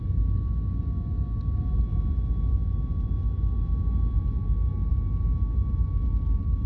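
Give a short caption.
Cabin noise of a jet airliner on its takeoff roll: a loud, steady rumble of the engines at takeoff thrust and the wheels on the runway.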